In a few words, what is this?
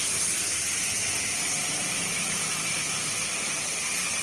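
tap water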